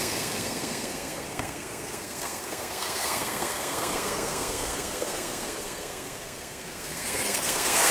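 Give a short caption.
Sea waves breaking and washing against breakwater rocks.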